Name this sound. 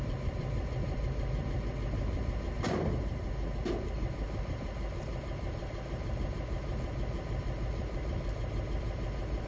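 truck engine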